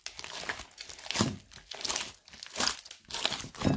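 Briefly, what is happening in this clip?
Hands squeezing and stretching slime mixed with kinetic sand: a run of sticky crackles, squelches and small pops.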